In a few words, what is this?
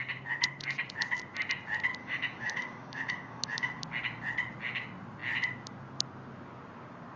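frog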